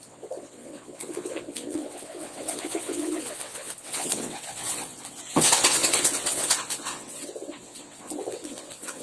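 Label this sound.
pigeon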